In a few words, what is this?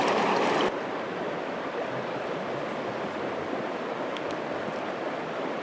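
stream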